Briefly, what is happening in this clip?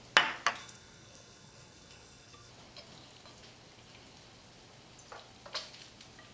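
Silicone spatula scraping cooked seafood stuffing out of a nonstick frying pan, with light clicks of the utensil on the pan.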